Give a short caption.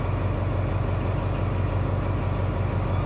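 Alstom AHK diesel-electric locomotive's engine running loudly as it pulls a passenger train away from the station.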